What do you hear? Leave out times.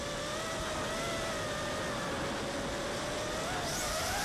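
FPV racing quadcopter's brushless motors and propellers whining, the pitch rising and falling with the throttle over rushing wind noise.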